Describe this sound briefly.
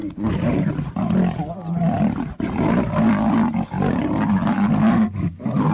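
A lion and a tiger fighting, with loud, almost unbroken roaring and growling.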